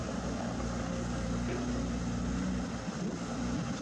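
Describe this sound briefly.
Caterpillar 320D2 GC excavator's diesel engine running steadily under digging load, a constant low hum with its hydraulics working.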